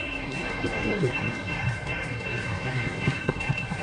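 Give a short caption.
Bilevel commuter train passing close by a level crossing: continuous rumble of wheels on rail with irregular clatter, over the crossing bells ringing steadily.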